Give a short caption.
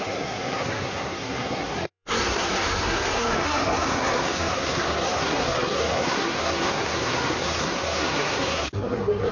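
Water fountain jets splashing into a stone basin: a steady, loud rush of falling water.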